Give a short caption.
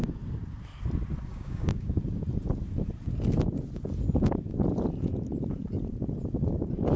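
Irregular knocks, thumps and rustling of items being moved about inside a corrugated-metal storage unit, over a steady low rumble.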